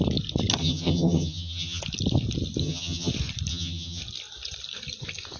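Sucuk slices sizzling and crackling in a metal pan over a wood campfire, as a steady crackly hiss. Under it, low rumbling buffets are loudest in the first half and ease off toward the end.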